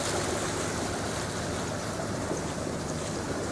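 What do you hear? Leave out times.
A Southerly 95 sailboat's engine running steadily under way, mixed with wind on the microphone and the rush of water as the hull moves through a choppy sea.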